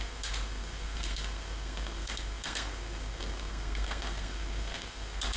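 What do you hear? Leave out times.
Computer keyboard typing: short, irregular bursts of keystrokes, with a steady low hum underneath.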